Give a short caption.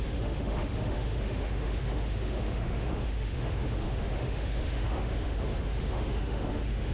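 Steady wind buffeting the microphone over the rush of sea water, on a moving ferry.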